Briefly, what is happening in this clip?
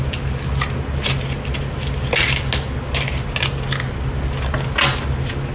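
Tarot cards being shuffled and handled: an irregular run of sharp card flicks and snaps.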